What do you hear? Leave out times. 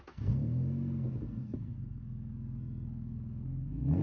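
Car engine revved again and again.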